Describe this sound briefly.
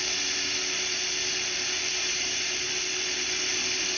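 LightWELD XC handheld laser welder, set to 1500 watts with wire feed and argon shielding, running a fillet bead on quarter-inch steel plate: a steady high hiss and sizzle, with a faint steady hum underneath.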